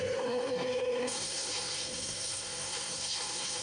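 Langmuir Systems MR-1 CNC mill cutting mild steel with a carbide six-flute end mill at 5,000 RPM: a steady whine from the flutes striking the steel. About half a second in, a compressed-air blow gun starts a loud hiss over the cut, clearing chips, and it stops abruptly at the end.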